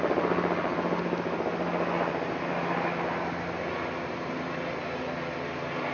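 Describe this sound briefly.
Helicopter's steady drone, several low humming pitches that drift slightly.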